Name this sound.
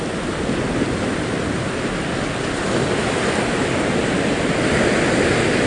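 ocean waves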